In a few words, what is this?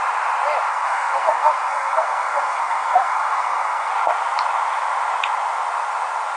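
ambience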